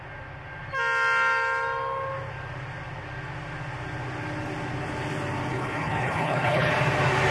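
An approaching freight train led by Pacific National diesel locomotive 8153 sounds one multi-tone horn blast of about a second and a half. After it, the rumble of the diesel locomotives (8153, XR559 and BL33) grows steadily louder as the lead engine draws up alongside near the end.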